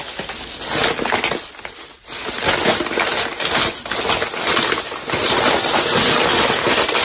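Thin plastic bag crinkling and rustling as it is handled and pulled away from a wrapped object, with a short lull about one and a half seconds in.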